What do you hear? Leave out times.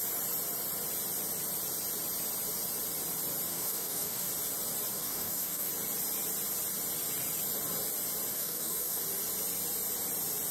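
Oxy-fuel rosebud heating torch burning with a steady hiss as its flame heats a square steel tube for bending.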